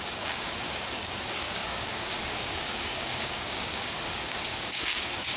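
Steady faint outdoor background hiss, with a short burst of sharp crackling clicks about four and a half seconds in.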